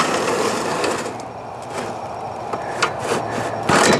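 The telescoping metal lift post of a pop-up camper's roof-raising mechanism being slid together by hand: a scraping rattle of metal on metal in the first second, then a few light clicks and knocks as the sections settle.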